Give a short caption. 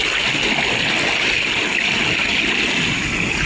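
Shallow river running over stones and riffles, a steady rush of water.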